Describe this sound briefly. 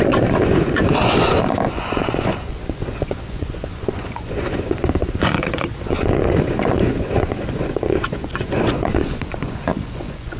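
Irregular knocks, clicks and rustles of someone moving about and handling gear on a small boat's deck, with a couple of longer stretches of scraping and rustling.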